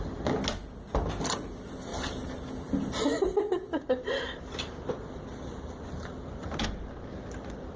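Scattered clicks and knocks from a hotel room door's lever handle and latch being handled, with a louder cluster of sounds about three seconds in.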